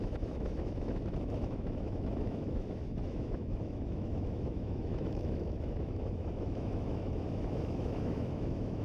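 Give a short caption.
Harley-Davidson Sportster's air-cooled V-twin running at cruising speed, heard from the rider's seat, with wind rushing over the microphone. The engine note shifts up and down a few times.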